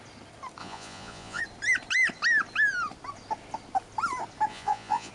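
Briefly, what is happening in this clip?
Nursing Puli puppies whimpering and squealing as they crowd and push for a teat.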